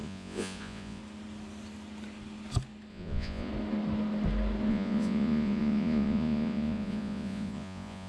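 Metal clicks and a sharp knock as a serpentine belt tensioner is handled and fitted against the engine, over a steady hum that grows louder about three seconds in.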